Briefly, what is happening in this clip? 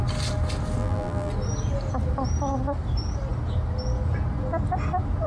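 Chickens clucking softly now and then while they peck and scratch for food.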